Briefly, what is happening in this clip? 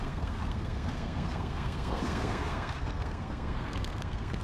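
Fast water rushing steadily in the outflow below open spillway gates, with wind buffeting the microphone.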